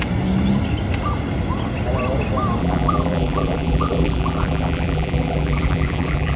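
A bird calling a quick run of about seven short, repeated notes, over a steady low rumble.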